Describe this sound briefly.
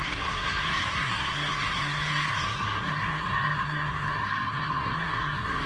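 Dirt-track pro truck race car's engine at racing speed, heard from inside the cockpit with heavy road and wind noise.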